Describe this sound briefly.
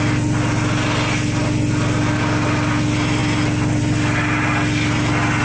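Truck-mounted hot-water extraction unit running with a steady hum, while its hand-held upholstery tool sprays and vacuums microfiber fabric with a rushing hiss. The hiss cuts out briefly at uneven intervals, between strokes of the tool.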